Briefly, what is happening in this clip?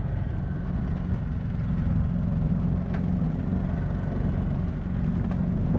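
Small utility vehicle's engine running steadily while driving on a dirt track.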